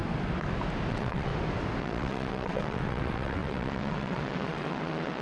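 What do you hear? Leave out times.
Wind buffeting the camera's microphone: a steady rushing with a low rumble.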